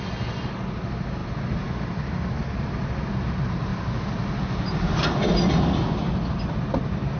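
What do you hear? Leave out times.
Car idling at a standstill, heard from inside the cabin as a steady low hum.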